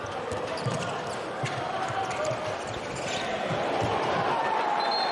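A handball bouncing repeatedly on an indoor sports-hall floor while players build an attack, with the arena crowd noise growing louder near the end.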